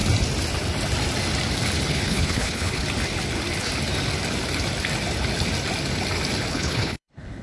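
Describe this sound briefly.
Tiered stone garden fountain splashing into its basin.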